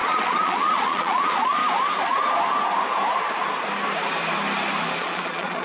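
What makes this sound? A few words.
siren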